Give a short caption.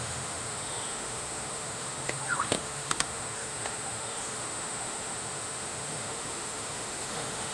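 Steady high-pitched insect drone over a faint low hum of idling vehicle engines, with a few short clicks scattered through.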